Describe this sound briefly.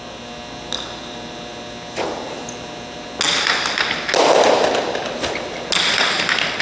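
Jai alai pelota cracking off the fronton walls and in and out of the players' wicker cestas during a rally.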